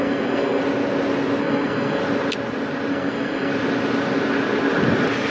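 Farm machinery engine running with a steady drone, with a single short sharp tick about two and a half seconds in.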